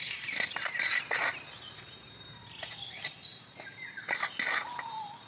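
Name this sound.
dishes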